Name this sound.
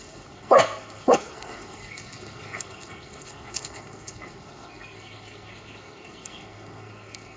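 dog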